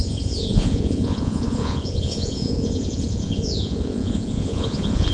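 Birds chirping and whistling in quick short calls over a steady low background rumble of outdoor noise.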